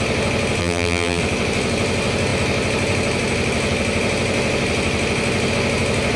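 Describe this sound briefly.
Steady machinery running in a tyre shop.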